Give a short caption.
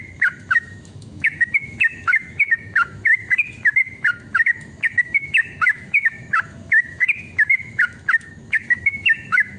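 Yellow-vented bulbul (trucukan) singing long runs of rapid, bubbly chattering notes.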